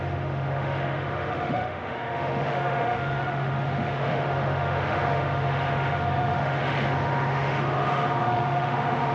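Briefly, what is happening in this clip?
Diesel freight locomotive running as it hauls a long freight train: a steady engine drone with several held whining tones that come and go.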